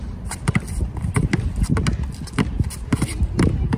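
Two basketballs, a full-size one and a smaller one, dribbled at once on an asphalt court, bouncing about four times a second in an uneven beat.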